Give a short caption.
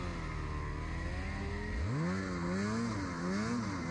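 Ski-Doo 850 two-stroke snowmobile engine revving hard under a constantly changing throttle.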